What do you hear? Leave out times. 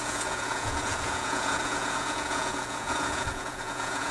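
Philips 922 tube radio's speaker sounding a steady test tone of about 400 Hz over a low mains hum.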